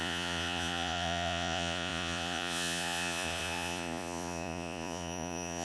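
Aichi Loop Railway electric commuter train pulling into the station and slowing, with steady running noise and thin high squeals from the brakes and wheels. One squeal glides downward about a second in, and several steady squealing tones come in over the second half.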